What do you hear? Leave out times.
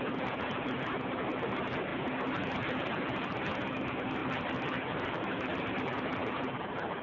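Small motorbike engine running at a steady cruising speed, a constant hum under heavy wind rush on the microphone of the moving vehicle.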